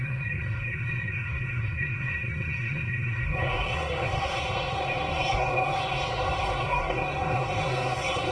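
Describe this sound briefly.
Horn of an approaching Union Pacific GE Evolution-series (GEVO) diesel locomotive sounding a chord of several notes in long blasts.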